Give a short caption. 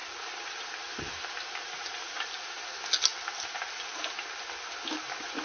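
Plantain strips deep-frying in hot oil: a steady sizzle with fine crackling. A few sharp clicks from the metal fork touching the pot as the pieces are turned.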